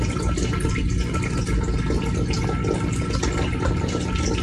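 Turtle tank filter running: water trickles and splashes steadily, with a steady hum under it.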